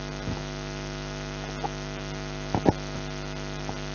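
Steady electrical mains hum from the microphone and sound system. A few brief faint sounds break through it, the strongest a pair close together just before three seconds in.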